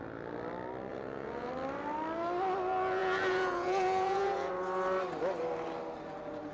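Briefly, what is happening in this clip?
Motorcycle engines.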